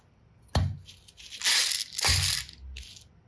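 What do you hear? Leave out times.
Hard plastic slime cases being handled, knocked together and set down: a series of separate crackling plastic clacks and rattles, about six bursts with short quiet gaps between them.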